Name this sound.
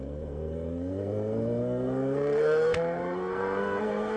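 motorcycle engine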